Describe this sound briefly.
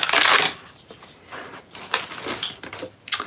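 Clicks and rattles of a Union snowboard binding being handled and turned over to check its baseplate disc.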